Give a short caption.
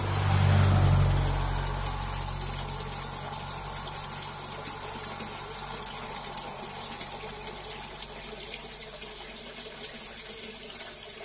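Steady watery hiss.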